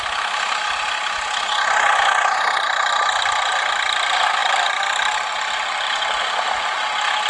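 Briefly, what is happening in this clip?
Diesel tractor engine running steadily under load as the tractor puddles a flooded paddy field on cage wheels.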